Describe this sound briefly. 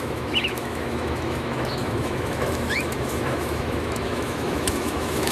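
Small caged pet parrots giving a few short, scattered chirps over a steady background hiss.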